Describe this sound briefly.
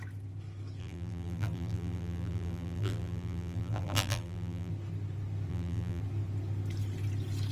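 A metal spatula stirring watery curry gravy in a metal cooking pan, with scattered clinks and scrapes against the pan.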